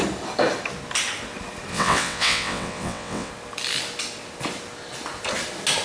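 Irregular metallic clinks and clanks of hand tools and a front brake caliper being handled, over a faint steady hum.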